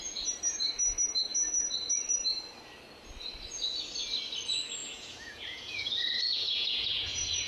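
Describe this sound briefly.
Songbirds singing.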